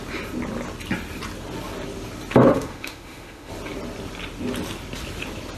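A glass soup bowl set down on a wooden table with one sharp knock almost two and a half seconds in. Faint sipping and mouth sounds of eating come before it.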